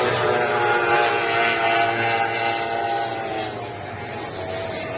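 Powerboat engine running, a steady drone that sags slightly in pitch about three seconds in.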